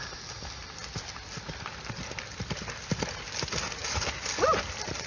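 Hoofbeats of a ridden horse on grass and dirt: a quick, irregular run of soft thuds that grows louder as the horse comes nearer. A brief voice is heard near the end.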